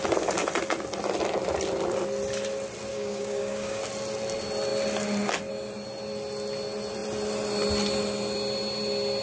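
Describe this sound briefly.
Small upright vacuum cleaner running steadily on carpet, its motor giving a constant hum with a high whine, and scattered short clicks.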